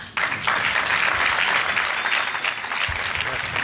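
Audience applauding: a crowd's clapping that breaks out suddenly and reaches full strength within about half a second, then holds steady.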